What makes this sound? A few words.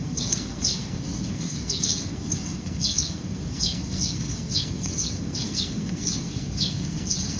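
bird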